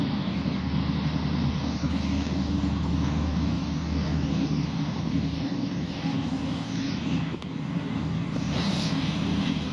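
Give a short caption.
Passenger train running at speed, heard from inside the carriage: a steady low rumble and hum with a constant hiss of rolling noise.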